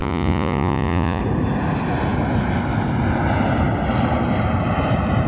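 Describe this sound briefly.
Airplane flying low overhead, its engine pitch sliding slowly downward as it passes.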